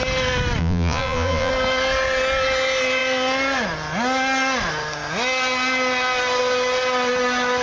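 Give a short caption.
Small nitro glow-fuel two-stroke engine of an HPI RC monster truck running at high revs as a steady high buzz.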